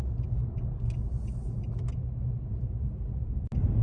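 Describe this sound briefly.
Car cabin noise while driving on a highway: a steady low rumble of tyres and engine.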